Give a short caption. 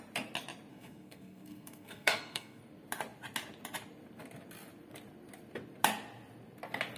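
Plastic and metal parts of an HP LaserJet P1005 printer being handled during disassembly: irregular clicks, knocks and clatter.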